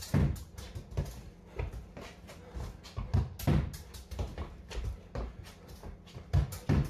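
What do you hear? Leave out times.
A football is kicked hard against a garage wall and trapped on the rebound, over and over: sharp thuds of boot on ball and ball on wall, often in quick pairs, with shoes scuffing on the concrete floor.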